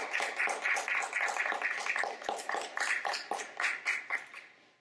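A small audience applauding, many separate hand claps, dying away near the end.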